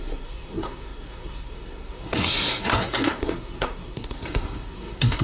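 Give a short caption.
Typing on a computer keyboard: quick runs of keystrokes in irregular bursts with short pauses between them.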